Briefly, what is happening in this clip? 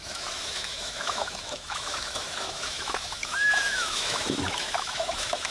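Water sloshing and splashing.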